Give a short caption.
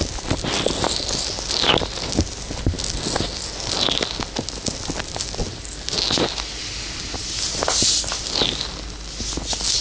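Fingertips rubbing, pressing and kneading the silicone ears of a binaural microphone close up.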